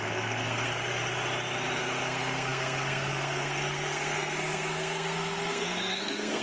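Turbocharged car engine revving up under load, its note climbing slowly and steadily, with a thin whistle rising alongside as the turbo spools up to boost. The sound changes near the end as the climb stops.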